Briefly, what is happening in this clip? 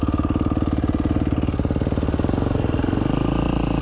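Yamaha WR450F's single-cylinder four-stroke engine running steadily at low revs as the dirt bike rides slowly.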